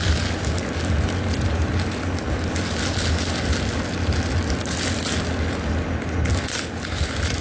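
Clear plastic wrapping crinkling and crackling irregularly as it is handled and pulled open, over a steady low hum.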